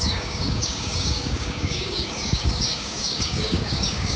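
Small birds chirping in a quick, continuous series of short high chirps, over a low uneven rumble of street noise.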